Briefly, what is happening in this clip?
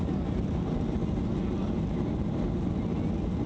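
Steady low rumble inside the cabin of a Boeing 737-800, its CFM56 jet engines running while the airliner rolls on the runway before take-off.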